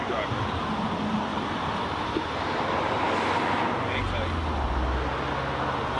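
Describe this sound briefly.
Road traffic passing on a two-lane road.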